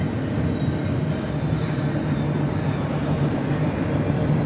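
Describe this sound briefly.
BNSF double-stack intermodal container cars rolling past: a steady rumble of steel wheels on rail, with high wheel squeal coming and going.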